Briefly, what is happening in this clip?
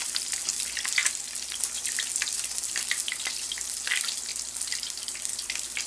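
Pork belly sizzling on an electric grill pan, a steady hiss with scattered small pops of fat.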